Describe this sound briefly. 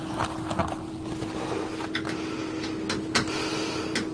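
A steady background hum holding one constant pitch, with a few faint, brief clicks and knocks scattered through it.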